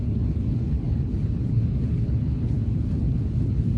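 Steady low rumble of engine and airflow noise inside the cabin of an Airbus A330-300 airliner during its descent for landing.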